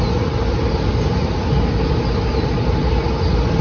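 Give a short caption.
Steady background hum: a constant mid-pitched drone over a low rumble.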